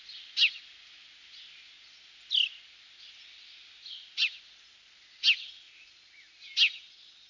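A bird calling: repeated short, sharp, high notes, each sliding quickly down in pitch, about one a second, over faint outdoor background noise.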